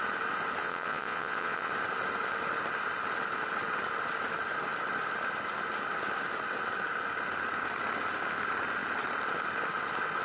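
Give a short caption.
Harley-Davidson V-twin motorcycle engine running steadily at cruising speed, with wind rushing past, heard from a camera mounted on the moving bike.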